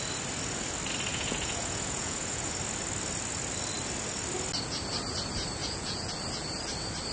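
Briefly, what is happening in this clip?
Insects, crickets among them, trilling steadily in a high continuous tone.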